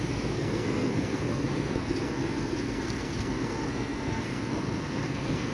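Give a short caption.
Sri Lanka Railways M8 class diesel locomotive and its Chinese-built coaches running past.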